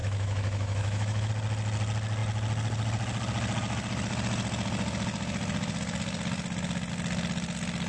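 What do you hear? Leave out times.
Lifted mud-bogging pickup truck's engine running loudly as it drives through the mud, its pitch rising and falling with the throttle.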